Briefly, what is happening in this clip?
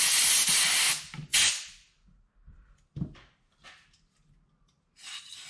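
Compressed-air blow gun hissing in bursts as it blows out the idle-circuit passages of a Mikuni BS38 carburettor body.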